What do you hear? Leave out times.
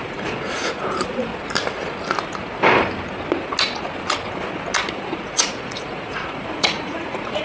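Close-up eating sounds of someone chewing chicken wings: an irregular string of sharp mouth clicks and smacks.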